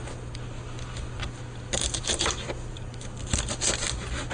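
Knife chopping long beans (bora) into short pieces on a cutting board: clusters of quick sharp taps, a few a second, about two seconds in and again from about three and a half seconds, over a steady low hum.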